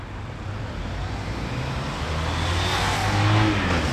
Rijeka, Croatia, Mlaka - Summer Street Soundscape
17 July 2008, 21:00